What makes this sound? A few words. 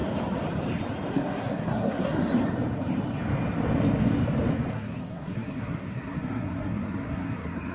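freight train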